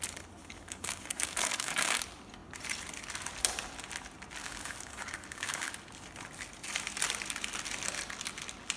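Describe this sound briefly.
Clear plastic packaging film and small plastic parts bags being handled and crumpled, an irregular crinkling rustle with frequent short, sharp crackles.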